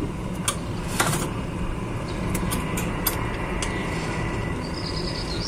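Budgerigar at its cage's seed feeder: faint scattered clicks and taps through the first half, then a short, soft, wavering chirp near the end.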